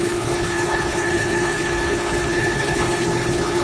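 Steady machine hum: a constant low drone with a fainter high whine above it, unchanging throughout, and one faint click about three seconds in.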